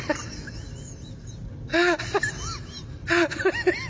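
Small dog giving short, high-pitched yelps and whines in clusters: one at the start, more about two seconds in, and a quick run of them near the end.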